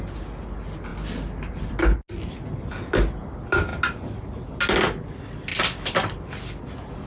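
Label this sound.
gas stove igniter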